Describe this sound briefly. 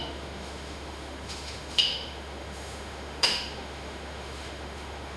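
Glass containers and kitchen utensils clinking as they are handled at the counter.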